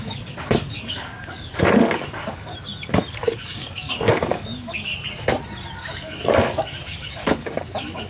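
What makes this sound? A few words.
hoe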